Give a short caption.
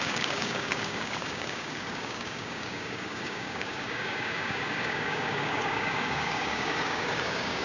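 Hail mixed with snow pellets pattering on roofs and ground.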